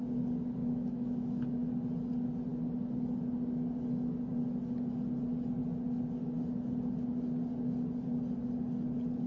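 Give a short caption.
A steady machine hum: one constant low tone with a fainter overtone over an even whir, unchanging throughout.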